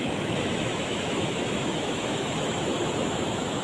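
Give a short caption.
Low surf breaking on a sandy beach: a steady, even wash of waves.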